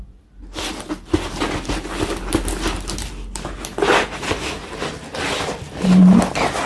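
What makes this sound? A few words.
plastic wrapping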